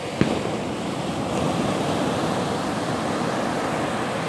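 Small ocean waves breaking on a sandy shore, their surf noise swelling through the middle and easing near the end. A single sharp click comes about half a second in.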